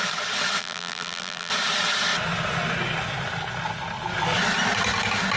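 Water poured from a jug into a glass, a steady splashing pour. From about four and a half seconds in, ice cubes dropped into the glass clink against it.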